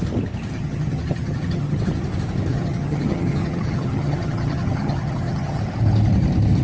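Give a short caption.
Engines of classic cars and pickup trucks rumbling as they drive slowly past one after another.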